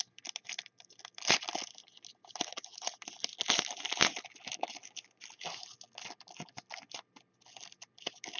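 Foil wrapper of a 2014 Hot Rookies football card pack being torn open and crinkled by hand: an irregular run of crackling crinkles.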